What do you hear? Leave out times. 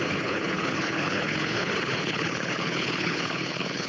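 Vintage motorcycle engines running with a steady, rapid firing pulse.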